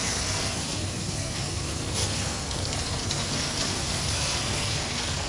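Hose spray nozzle jetting water into a concrete mixer truck's hopper to wash out leftover concrete and rocks, a steady hissing spray, with the truck's engine running underneath.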